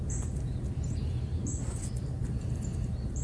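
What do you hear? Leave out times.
Outdoor background.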